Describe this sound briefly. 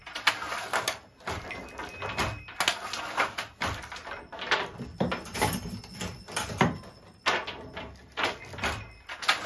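Wooden hand loom with a Jacquard machine in use, weaving linen damask: a steady run of wooden clacks and knocks as the loom works.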